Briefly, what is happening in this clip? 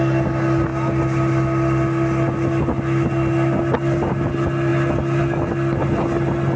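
Motorboat engine running steadily and loudly.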